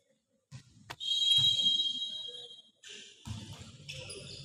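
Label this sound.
whistle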